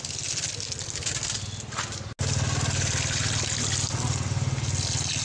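Liquid fertilizer trickling from a watering can's spout onto the soil of potted caladiums, a steady pour. A little over one and a half seconds in it cuts out for an instant and comes back louder.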